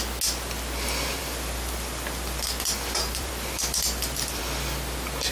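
Small metallic clicks and light scrapes of a 0.023-inch short hook pick working the pin stack of a Schlage mortise cylinder under tension, coming irregularly: one about half a second in, then a close cluster in the middle of the stretch, and one more near the end.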